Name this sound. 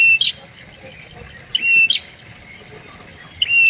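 tailorbird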